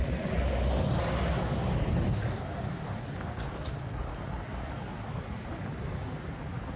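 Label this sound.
road traffic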